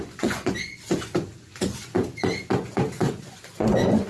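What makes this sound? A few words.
concrete scoop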